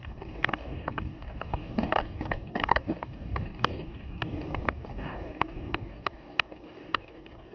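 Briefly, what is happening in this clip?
Mountain bike riding over snow, dirt and gravel.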